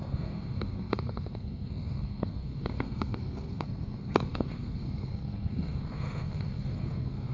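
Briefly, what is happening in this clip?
Steady low outdoor rumble of wind on the microphone, with faint distant voices and a few faint clicks.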